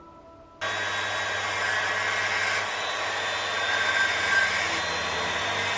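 Handheld rotary tool switched on about half a second in and running steadily with a high whine.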